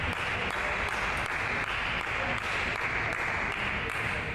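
Table tennis ball clicking in a rally, about two to three hits a second, under a steady rush of applause-like hall noise that stops near the end.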